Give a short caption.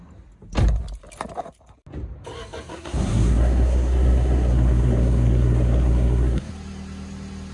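Car door handle clicks and door clunks.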